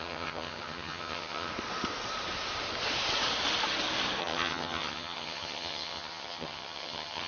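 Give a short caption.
JR East E491-series 'East i-D' electric track-inspection train running past on the rails.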